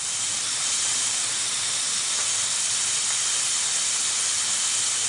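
Steady hiss of water sprinkled from above, falling onto a bed of gravel and cement, easing off near the end.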